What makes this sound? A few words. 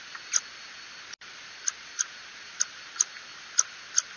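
bat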